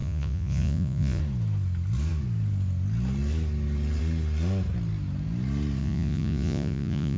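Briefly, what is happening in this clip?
A side-by-side UTV's engine is being revved up and down over and over.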